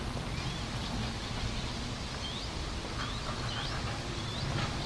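Small birds chirping faintly, a string of short rising notes mostly in the second half, over a low steady outdoor rumble. A couple of sharp clicks come near the end.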